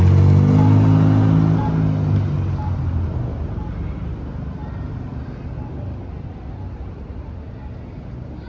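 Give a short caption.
A car driving past.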